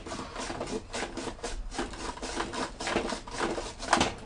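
Onion being cut in a handheld Nicer Dicer vegetable cutter: a run of quick, irregular scraping strokes as the onion is worked across the blade, the loudest stroke about four seconds in.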